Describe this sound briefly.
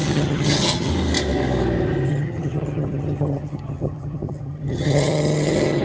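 Fifth-generation Ford Mustang's engine revving as the car accelerates away.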